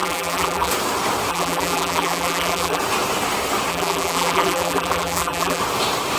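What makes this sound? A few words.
rain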